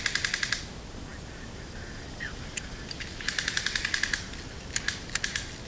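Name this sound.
airsoft gun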